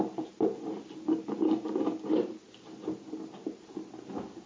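Cardboard parcel and scissors being handled: a string of irregular taps, knocks and rustles as the box is got ready to be cut open.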